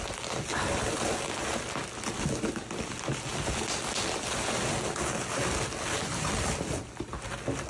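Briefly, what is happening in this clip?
Plastic bubble wrap being pulled off and crumpled around cardboard boxes: continuous crinkling with sharp crackles.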